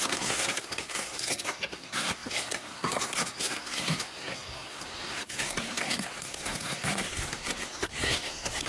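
Palm leaves rustling and crackling as they are handled and pressed onto a bamboo hut frame, in irregular sharp crackles.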